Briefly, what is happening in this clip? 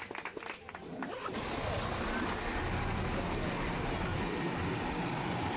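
A small crowd applauding.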